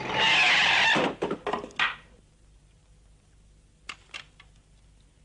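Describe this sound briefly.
Truck engine running loudly as the truck drives in.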